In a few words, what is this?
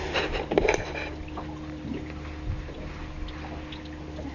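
water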